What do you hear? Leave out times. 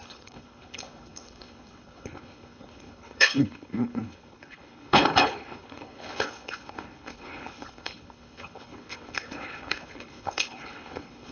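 A person eating shepherd's pie up close.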